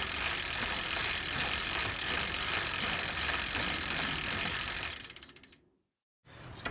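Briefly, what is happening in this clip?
A bicycle being pedalled.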